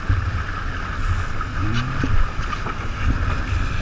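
Wind buffeting the microphone over the steady rush of water along a 49er skiff's hull as it sails under gennaker at about seven knots, with a louder gust about two seconds in.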